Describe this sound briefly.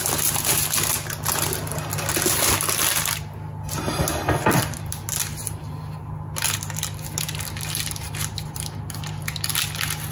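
Baking paper crinkling and rustling as a freshly baked ring of buns is handled and lifted out of a glass baking dish.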